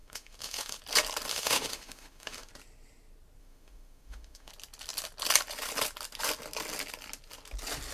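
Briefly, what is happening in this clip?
Foil wrappers of 2016 Panini Prizm Football jumbo card packs crinkling and tearing as they are ripped open by hand.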